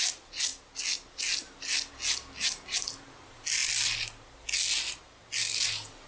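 Double-edge safety razor (Romer 7 S1 hybrid head with a sharp Bic Chrome Platinum blade) scraping through two-day stubble under shaving cream. It starts with a quick run of short scratchy strokes, about three a second, then changes to slower, longer strokes from about three and a half seconds in.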